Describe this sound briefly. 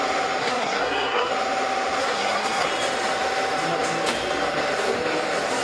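BGA rework station running on a laptop motherboard: a steady rush of air from its heater blower and fans.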